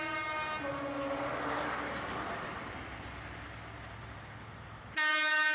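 An Intercity 125 (Class 43 HST) train is heard passing. A two-note horn call, higher then lower, gives way to the diesel power car and coaches running by. Near the end a loud, long horn blast sounds.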